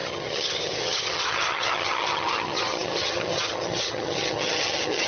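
A partly built model steam locomotive running on compressed air: a rasping, rapid run of exhaust beats and hissing air from its cylinders.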